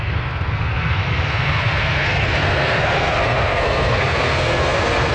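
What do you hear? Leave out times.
Wide-body twin-engine jet airliner landing.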